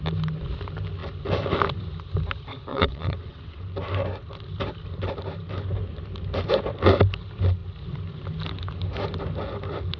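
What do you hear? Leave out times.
Water rushing and slapping against a Laser dinghy's hull as it sails hard in strong wind and chop, with frequent sharp slaps of spray and waves.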